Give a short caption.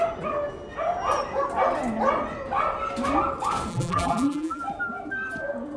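Several dogs whimpering and yelping in a kennel, a constant overlapping run of short high cries.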